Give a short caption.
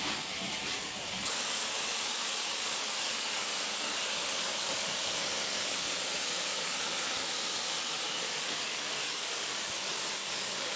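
Steam hissing loudly and steadily from Bulleid Battle of Britain class Pacific 34067 Tangmere as it moves off, steam escaping low around its cylinders.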